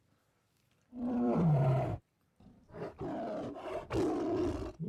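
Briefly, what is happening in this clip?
Domestic cat yowling and growling in three loud, harsh outbursts.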